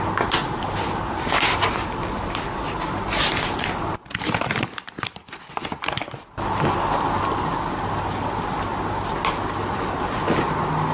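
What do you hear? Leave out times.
A fork clicking against a bowl as eggs are beaten, several sharp taps. After a short near-silent break there is the rustle and crinkle of a bag as flour is poured out of it onto a plate, with a few light clicks.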